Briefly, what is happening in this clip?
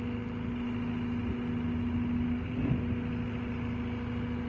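Komatsu WB140 backhoe loader's diesel engine running at a steady speed while the backhoe arm works, with a steady hum that drops out briefly a few times.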